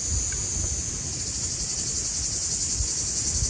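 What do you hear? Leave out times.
Steady high-pitched chirring of a daytime insect chorus.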